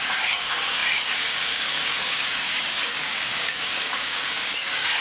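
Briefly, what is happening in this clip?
Chicken pieces sizzling as they fry in a hot wok, with a ladle stirring and scraping them.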